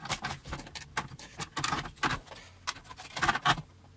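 Irregular small plastic clicks and taps, a dozen or so, as the snap-in plastic spacer pins holding a circuit board are pinched and pushed through and the board is handled.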